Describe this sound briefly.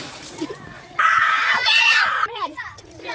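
Water splashing in a pool as a child plunges in.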